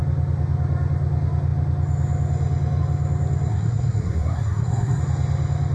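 Diesel train engine running at a steady idle, a loud low rumble with a fast even pulse.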